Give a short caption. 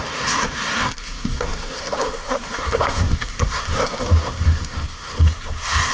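Scraping and rustling of a utility knife drawn along a metal straightedge over vinyl floor covering.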